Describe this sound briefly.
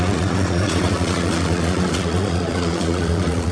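Passenger train coaches rolling past with a steady low rumble and hum, wheels clicking over rail joints a few times.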